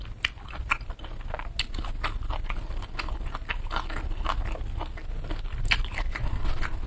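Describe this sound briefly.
Close-miked chewing and crunching of food, with many small wet clicks and crackles from the mouth.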